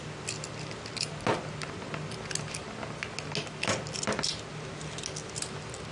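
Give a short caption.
Small diecast-metal and plastic parts of a 1:67 Toyota Hilux model clicking and tapping as they are pried apart, handled and set down on a wooden table: scattered sharp clicks at an irregular pace.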